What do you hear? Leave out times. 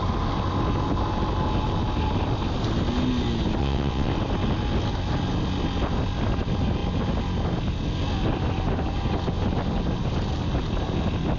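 Motorcycle engine running steadily while riding over a rough gravel track, with wind noise on the microphone.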